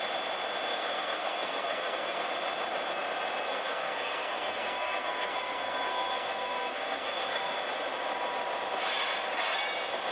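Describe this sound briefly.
Virgin Class 390 Pendolino electric train rolling slowly into a curved station platform, its wheels squealing.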